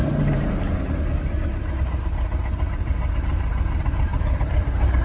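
A 1970 Chevrolet Corvette L46's 350 cubic-inch small-block V8 idling steadily at the exhaust, shortly after a cold start. It runs smooth and quiet, with no pinging or lifter rattle, the sound of a healthy engine.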